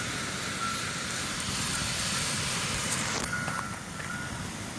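Steady hiss of a pot of syrup simmering over a wood fire as it starts to thicken. A single sharp click comes about three and a half seconds in, after which the hiss is softer.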